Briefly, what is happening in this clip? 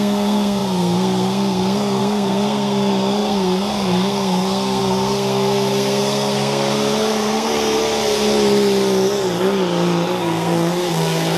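Dodge Ram diesel pulling truck under full throttle.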